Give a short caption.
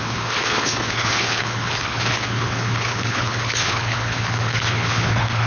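Footsteps crunching through dry fallen leaves and twigs on a forest floor, in irregular steps.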